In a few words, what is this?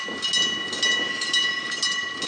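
crossing bell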